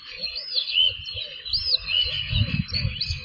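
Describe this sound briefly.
Small songbirds chirping and singing.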